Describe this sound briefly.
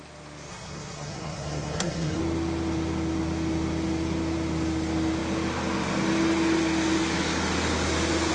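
Bobcat mini excavator's diesel engine running under load with a steady hydraulic whine.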